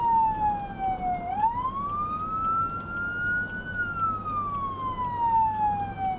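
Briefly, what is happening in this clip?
Emergency vehicle siren on a slow wail.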